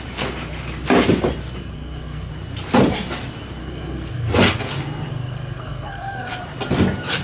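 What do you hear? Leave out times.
Scattered knocks and scrapes of a person shifting about on a wooden seat.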